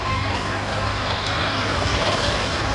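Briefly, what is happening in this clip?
Tractor diesel engine running steadily under load, driving a tractor-mounted rotary tiller that churns through soil and crop residue.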